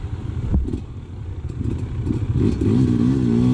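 Enduro motorcycle engine revving: a few short throttle blips, then revs held high and wavering from about two and a half seconds in.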